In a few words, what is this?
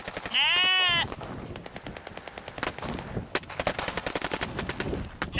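sheep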